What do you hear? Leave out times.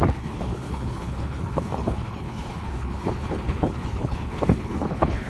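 Road noise inside a moving taxi: a steady low rumble of tyres and engine, with frequent short clicks and knocks.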